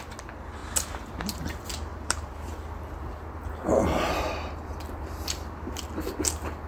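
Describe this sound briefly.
Crunchy snack food being chewed, with crinkling of a foil snack bag and scattered small clicks.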